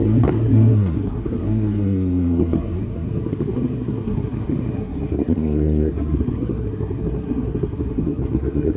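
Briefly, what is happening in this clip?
Motorcycle engine heard from the rider's position on a downhill run.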